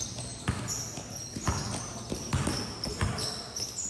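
A basketball bouncing on a hard court about six times at an uneven pace, with the short, high squeaks of sneakers on the court surface throughout.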